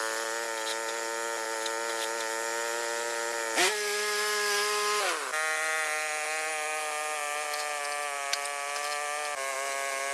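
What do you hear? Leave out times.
Portable bandsaw sawmill's gasoline engine running hard while the band blade cuts lumber.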